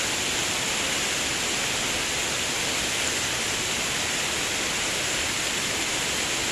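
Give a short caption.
River water rushing over rocks and rapids: a steady, unbroken rush of water.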